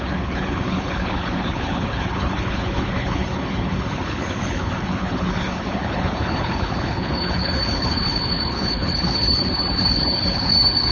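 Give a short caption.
Freight train's intermodal container cars rolling past with a steady rumble.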